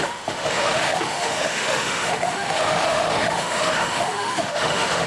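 Hand-held stick (immersion) blender running in a tall plastic beaker, chopping almonds, garlic, cherry tomatoes, basil and olive oil into pesto; the motor's pitch rises and falls as the blades meet the load.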